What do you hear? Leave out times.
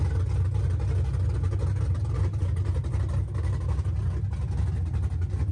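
Classic Chevrolet pickup's V8 engine idling, loud and steady, with a heavy low rumble.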